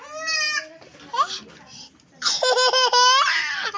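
A small child squealing briefly, then laughing loudly in a quick run of high-pitched ha-ha's in the second half.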